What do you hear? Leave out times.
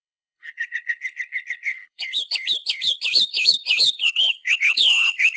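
Starling calling.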